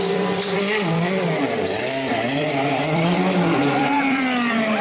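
DTM touring car engines running in the pit lane, several at once, their pitch sliding up and down as they rev and pass.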